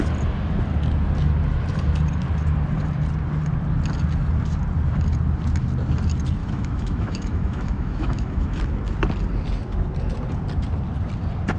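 Footsteps and small taps on a concrete sidewalk, under a low, steady outdoor rumble that thins out about halfway through.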